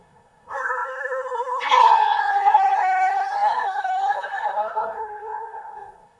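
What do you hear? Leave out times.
Three loud howl-like tones from the performance's sound score. Each starts suddenly.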